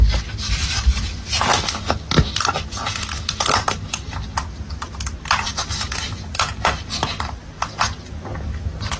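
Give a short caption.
Clear plastic safety goggles being turned and flexed in the hands: faint scattered clicks, rubbing and scratching of fingers on the plastic frame.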